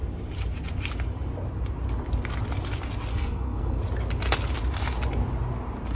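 Paper wrapper of a Chocolate Abuelita tablet crinkling and rustling in hand as the broken pieces are unwrapped, with irregular sharp crinkles and small clicks over a steady low hum.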